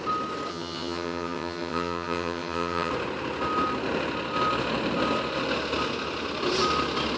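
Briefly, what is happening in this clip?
FDNY fire engine backing up.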